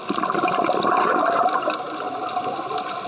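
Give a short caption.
A scuba diver breathing through a regulator underwater: exhaled bubbles gurgle in surges that come and go, with stretches of higher hiss between them.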